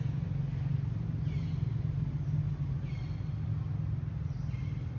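Short, high animal calls repeating about every one and a half seconds over a steady low drone.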